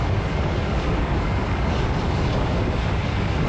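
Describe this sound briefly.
Continuous road traffic: engines running and tyres on the road as vehicles pass steadily.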